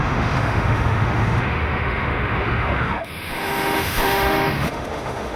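City road traffic: cars passing with steady road noise. Near the middle, a vehicle horn sounds twice in quick succession, each blast under a second long.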